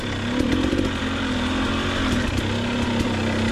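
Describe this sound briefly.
Dirt bike engine being ridden on rough trail.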